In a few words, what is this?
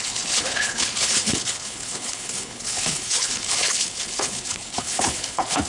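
food preparation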